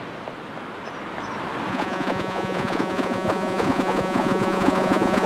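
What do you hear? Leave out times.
Street traffic noise: a car passing by fades.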